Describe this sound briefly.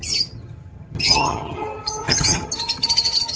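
A group of rosy-faced (peach-faced) lovebirds chattering: fast, irregular runs of short, high-pitched chirps with brief pauses between them.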